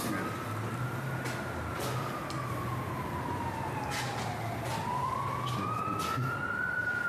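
A siren wailing, its pitch slowly rising and falling twice, with a few sharp clicks scattered through it.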